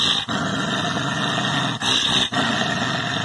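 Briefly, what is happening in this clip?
Dog growling at its own reflection in a mirror, taking it for another dog: long, steady growls broken by short pauses for breath.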